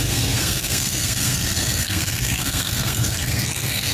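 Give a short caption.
Clinical suction unit hissing.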